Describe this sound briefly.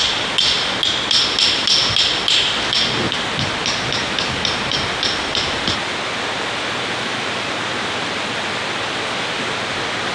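Hammer driving a tent stake into the ground.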